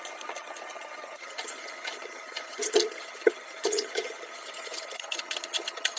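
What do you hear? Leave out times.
Small knife cutting through a bunch of pumpkin leaves held in the hand: a quick, continuous run of small crisp cuts and snaps, with a few louder clicks. A faint steady hum lies underneath.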